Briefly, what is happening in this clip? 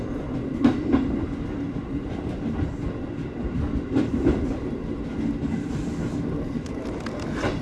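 205 series electric train running, heard from the driver's cab: a steady rumble with wheels clicking over rail joints.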